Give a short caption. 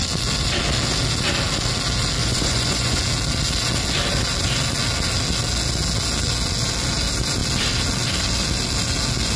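Wire-feed welding arc burning without a break, a steady crackling hiss, as one pass of a multi-layer weld is laid.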